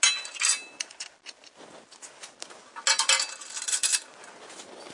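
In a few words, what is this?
socket wrench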